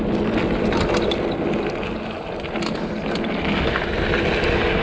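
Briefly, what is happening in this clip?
Mountain bike rolling along a dirt trail: steady tyre noise with a low hum, frequent small clicks and knocks as the bike rattles over the ground, and wind rumbling on the action camera's microphone.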